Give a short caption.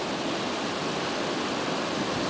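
Pacific Ocean surf breaking and washing up a sandy beach.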